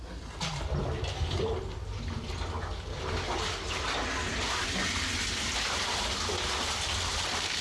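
Well water splashing and gushing as a submerged drainage pump, run without a hose, throws a jet up out of the well; the splashing grows steadily louder and is strongest near the end.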